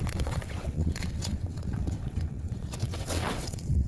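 Tools being picked up off snowy ground: scattered clicks, clinks and crunching steps, with a loud knock at the very end. Wind rumbles on the microphone throughout.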